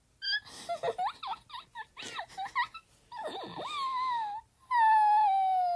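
Eerie wailing and moaning voice: a run of short wavering cries, then one long wail that slides steadily down in pitch and fades, about four and a half seconds in.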